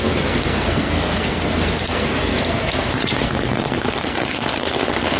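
Steady heavy rain falling on wet pavement. About halfway through, louder, closer drops start spattering.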